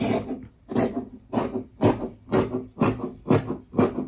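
Scissors snipping through fabric, trimming its edge in a steady run of cuts, about two a second.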